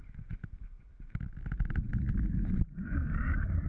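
Zip-line pulley running along a winch cable, a whir with rapid rattling that builds about a second in and is loudest near the end as the rider gains speed, with wind buffeting the microphone and rushing white water below.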